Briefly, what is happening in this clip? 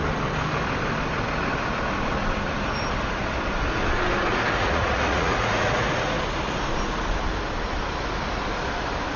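Heavy road traffic, cars and trucks passing steadily.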